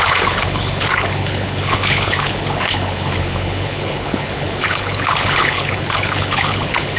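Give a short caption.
Water trickling and splashing in irregular bursts.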